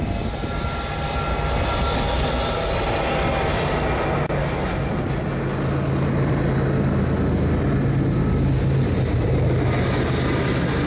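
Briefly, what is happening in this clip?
Norfolk Southern diesel freight locomotives pass close by with a steady engine drone.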